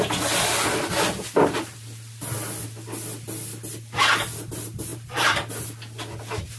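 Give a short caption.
Hand sanding of primed cabinet wood with a sanding sponge.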